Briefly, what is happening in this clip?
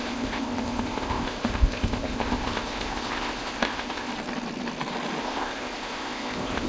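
Wind buffeting the microphone over the rumble and rattle of a bicycle rolling along a dirt track at night-ride pace.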